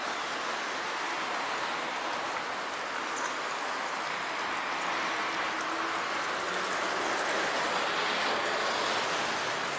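Road traffic passing over a bridge: a steady rushing hiss of tyres that swells as a vehicle goes by about seven and a half seconds in, then eases off.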